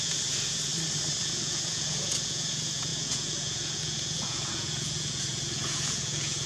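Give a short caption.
A small engine running steadily nearby.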